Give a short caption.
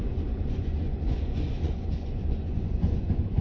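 Diesel locomotive G538, a G class running light, its EMD two-stroke diesel engine running steadily and growing fainter as it moves away.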